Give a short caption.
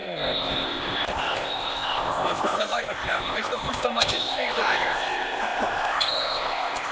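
Indoor volleyball match in a large, echoing hall: a steady din of many voices and players calling out, with sharp ball contacts and short high squeaks from the court.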